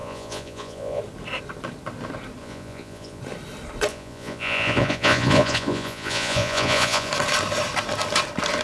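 A person chewing a mouthful of loaded nachos close to the microphone, with soft, wet crunching of tortilla chips. It grows louder and busier from about four and a half seconds in, with rustling and crackling.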